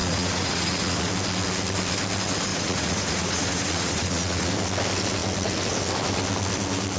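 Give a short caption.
Ultrasonic cleaning bath running with a glass bottle standing in it: a steady electrical-sounding hum with several overtones, over a constant hiss of agitated, cavitating water and a few faint high whines.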